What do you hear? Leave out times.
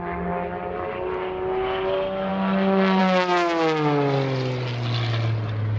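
MXS single-engine aerobatic plane's piston engine and propeller at full power on a low pass. It grows louder as the plane approaches.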